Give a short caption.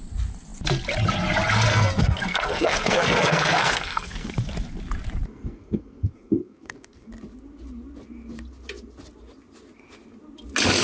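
Water poured from a clay pot splashing onto the floor of an empty pool, in two gushes.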